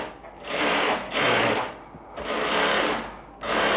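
Jack F4 industrial lockstitch sewing machine running in several short bursts of about a second each, stopping and starting again. It is running smoothly now that its no-power fault on the power control board is repaired.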